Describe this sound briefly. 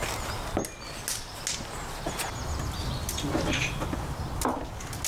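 Chickens clucking and a rooster crowing in several phrases, mixed with sharp knocks and clicks from a knife and raw meat being handled on a wooden board.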